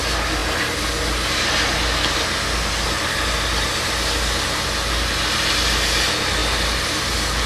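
Steady background hiss with a low hum underneath, and a single light click near the end.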